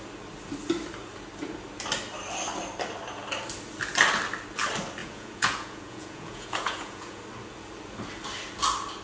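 Toiletry bottles and a small ceramic plant pot being set back down one by one on a marble vanity top: scattered light knocks and clatter.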